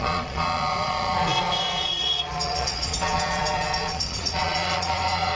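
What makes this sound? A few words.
vehicle horn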